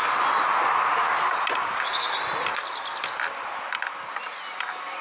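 Footsteps on wooden steps and decking: a few sharp, uneven knocks. Under them runs a steady rushing noise that fades about halfway through, and birds chirp.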